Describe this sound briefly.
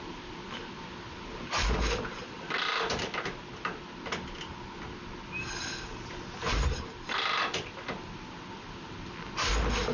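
Harley-Davidson shovelhead V-twin being kicked over.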